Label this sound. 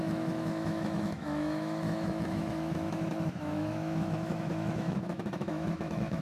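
drift car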